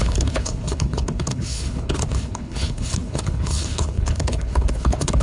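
Typing on a computer keyboard: a series of quick, irregular key clicks.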